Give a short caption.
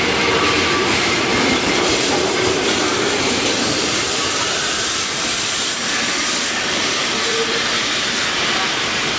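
Remodelado tramcar running on its street rails: a steady rumble of wheels on the track.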